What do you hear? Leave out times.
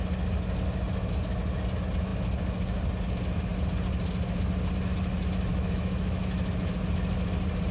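CSX GE ES40DC diesel-electric locomotive passing slowly at close range, its twelve-cylinder GEVO engine running with a steady low drone.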